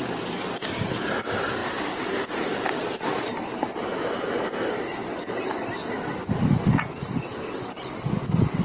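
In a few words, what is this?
chirping animal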